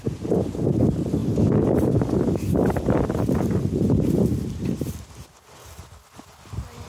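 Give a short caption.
Close rustling and crackling at the microphone, of the kind a phone makes when handled while its holder walks.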